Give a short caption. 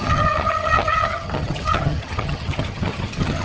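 Mountain bike running down a rough trail: wind buffeting the microphone, with rattling and knocks over the ground.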